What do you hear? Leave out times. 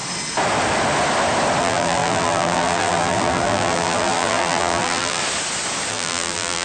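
F/A-18 Hornet jet engines running on a carrier flight deck, with a steady high whine over the jet noise.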